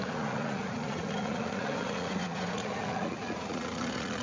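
Rock crawler buggy's engine running at low revs under load as it creeps over a boulder, its pitch dipping briefly about a second in and otherwise holding steady.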